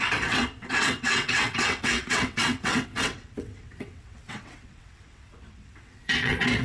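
Plated threaded fitting being turned by hand into a polished aluminium OM 615 valve cover, thread rasping on thread in about a dozen short rhythmic strokes, roughly four a second. A louder brief metallic scrape comes about two-thirds of the way through.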